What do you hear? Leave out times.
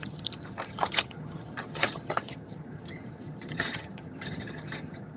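Dry shortleaf pine twigs snapped by hand and pushed into a perforated metal hobo stove: scattered sharp snaps and crackles at irregular intervals.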